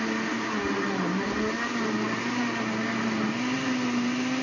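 Britânia countertop blender running steadily, chopping firm pineapple chunks with no water added. Its motor pitch dips briefly about a second in, then steps up slightly near the end.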